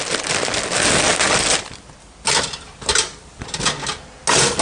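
Plastic bread bag rustling and crinkling as slices are pulled out, then a few sharp clicks and taps spaced well apart as the bread is handled and dropped into a toaster.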